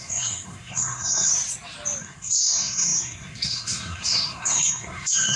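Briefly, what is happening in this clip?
Birds chirping and calling outdoors.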